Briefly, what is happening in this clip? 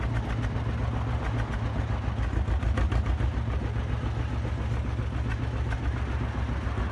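Antique John Deere tractor's two-cylinder engine running at low speed as the tractor drives slowly.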